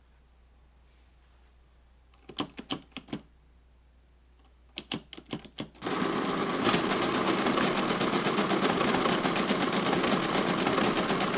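Friden STW-10 electric rotary mechanical calculator: two quick runs of key clicks as figures are entered, then the machine starts and runs for about six seconds with a fast, even clatter as it works through the calculation, stopping suddenly when done.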